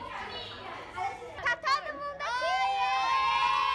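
A group of girls shouting excitedly, with two sharp knocks a little before the middle. Then comes one long, high-pitched scream held to the end.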